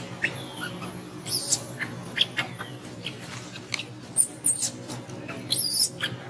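Baby macaque giving a string of short, high-pitched squeaks and squeals while at its mother's belly, the longest a wavering squeal a little past the middle.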